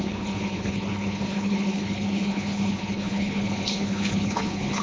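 Steady low mechanical hum over a constant hiss, with a few faint clicks near the end.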